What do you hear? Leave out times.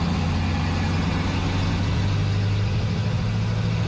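Race car's engine heard from inside the stripped, roll-caged cabin, running hard under load with its pitch rising and falling as the revs change.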